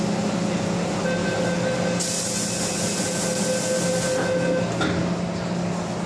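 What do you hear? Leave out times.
Inside an MTR M-Train car. The train's equipment hums steadily throughout.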